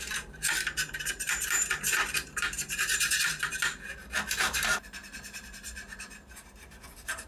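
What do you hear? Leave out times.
Flat metal scraper blade scraping a blistered black coating off a metal model car body shell, in repeated rasping strokes of varying length with short pauses between them.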